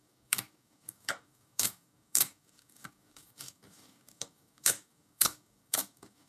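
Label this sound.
slime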